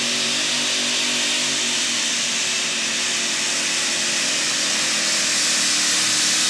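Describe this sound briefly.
Modified pulling tractor's supercharged engines running at full throttle under load, the pitch climbing and sagging as it drags the sled.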